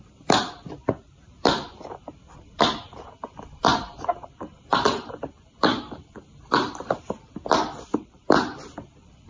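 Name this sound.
pop-it toy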